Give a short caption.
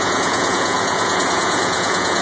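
Willys F-head four-cylinder engine of an M38A1 Jeep idling steadily, running on fuel drawn from its own gas tank.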